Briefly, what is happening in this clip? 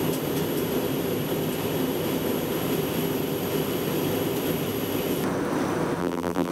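Steady airliner cabin noise in cruise flight, the drone of the jet engines and rushing air heard from inside the fuselage.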